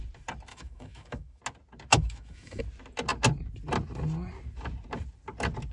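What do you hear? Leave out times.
Screwdriver clicking and scraping as the screws holding the factory radio in a Jeep Liberty's dash are turned out, with the plastic dash trim bezel rattling and knocking as it is handled.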